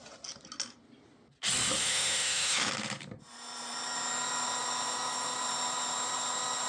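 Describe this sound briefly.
Cordless drill drilling through a 3D-printed motor plate into an electric scooter's deck, in several bursts.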